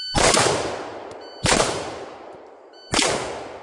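Three handgun shots fired at a slow steady pace, about a second and a half apart, each followed by a long fading echo.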